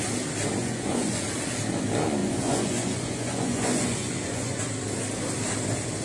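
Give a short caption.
Several small racing motorcycle engines running and being revved, with quick throttle blips, as the bikes pull away one after another.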